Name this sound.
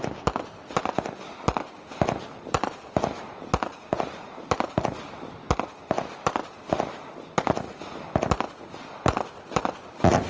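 fireworks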